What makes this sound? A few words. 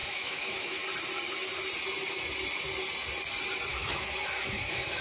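hiss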